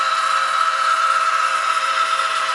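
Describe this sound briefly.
Model diesel locomotive and train running on the track: a steady whirring motor whine with a faint rattle from the wheels and cars.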